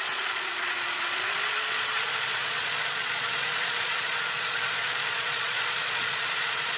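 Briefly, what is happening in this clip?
Electric drill in a drill-guide stand drilling a hole in a PDR knockdown punch for a magnet.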